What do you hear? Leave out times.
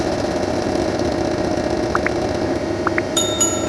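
A 50 W CO2 laser cutter running a cut-and-engrave job on MDF: a steady machine hum with a few faint clicks.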